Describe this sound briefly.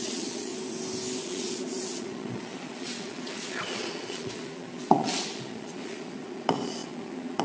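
A palm rubbing across the glass of an interactive touchscreen board as it wipes the screen clear, faint and steady over a low hum.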